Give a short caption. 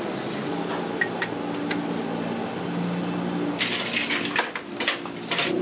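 Food-stall kitchen noise: a steady hiss.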